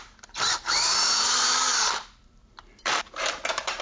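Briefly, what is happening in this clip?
An electric gun spins a bolt, already shocked loose, out of a T5 five-speed transmission's housing.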